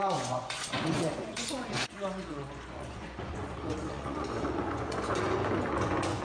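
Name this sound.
forklift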